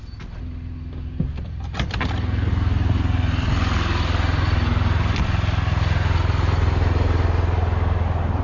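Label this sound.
vehicle engine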